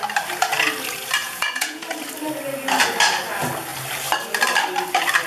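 Tap water running and splashing into a stainless steel sink while plastic plates are scrubbed with a sponge and rinsed, with irregular light knocks of dishes against the sink, one sharper one about one and a half seconds in.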